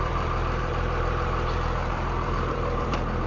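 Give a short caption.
1999 Blue Bird school bus engine idling steadily.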